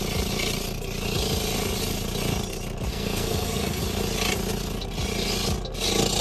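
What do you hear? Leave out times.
Motorized coconut grater running steadily, its spinning toothed disc scraping the meat out of a half coconut held against it.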